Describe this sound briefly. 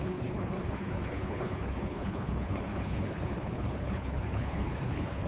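Continuous peanut frying line running: a steady, unbroken machine hum and hiss with no pauses or impacts.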